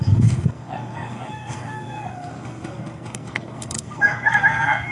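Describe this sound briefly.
A rooster crowing.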